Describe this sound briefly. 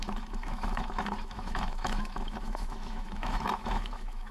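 A hiker's footsteps crunching and clicking on a stony, leaf-covered trail, step after step, over a steady low rumble on the microphone.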